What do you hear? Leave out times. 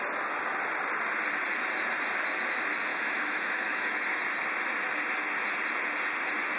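ML100 plastic film pelletizing line running, with a steady loud rushing noise from its motors, blower and material flow that holds even throughout.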